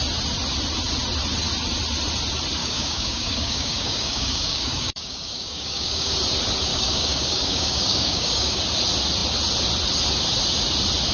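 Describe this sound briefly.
Steady hiss of outdoor background noise with no distinct events.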